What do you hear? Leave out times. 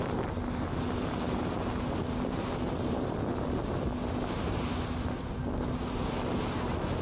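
Wind buffeting the microphone on a harbour ferry's deck, over water washing past the hull and the ferry's engine humming a steady low tone that fades in and out.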